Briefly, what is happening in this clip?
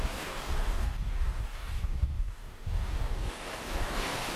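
Wind buffeting the microphone over the rush of rough sea along a sailing yacht's hull.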